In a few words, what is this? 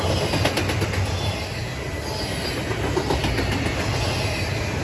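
freight train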